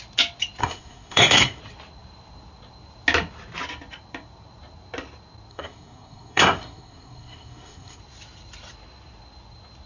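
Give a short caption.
Irregular clicks and knocks of a graphics card's aluminium heatsink and plastic dual-fan shroud being handled and fitted together on a table.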